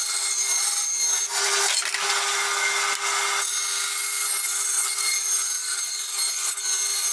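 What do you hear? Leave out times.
A few light knocks of wood being handled and set down on a bench.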